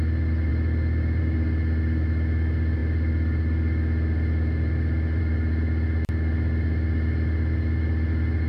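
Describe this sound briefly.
Piper PA-46 Malibu's single piston engine and propeller droning steadily, heard inside the cockpit.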